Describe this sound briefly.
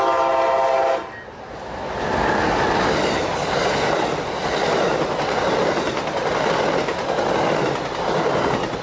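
Horn of an Amtrak Siemens ALC-42 Charger locomotive sounding for a grade crossing: the tail of one blast, a short blast.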